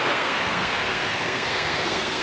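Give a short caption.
Steady hiss of ocean surf washing onto a sandy beach.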